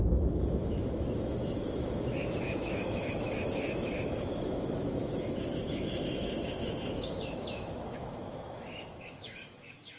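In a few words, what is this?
outdoor ambience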